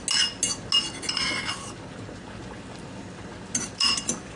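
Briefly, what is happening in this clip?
Metal fork clinking and scraping against a ceramic bowl in three clusters of quick, ringing taps.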